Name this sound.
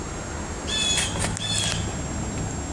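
bird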